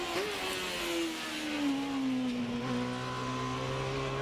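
A racing sidecar outfit's engine running hard, its pitch falling steadily over the first three seconds, then holding a steady, lower note.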